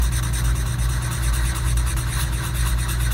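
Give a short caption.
Black felt-tip marker scribbling on paper in quick, short strokes as it colours in a solid area.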